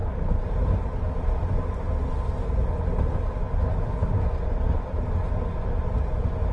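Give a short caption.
Steady road noise of a car driving on a wet road: a low rumble of engine and tyres with a constant hum.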